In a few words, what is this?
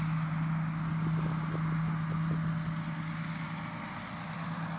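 combine harvester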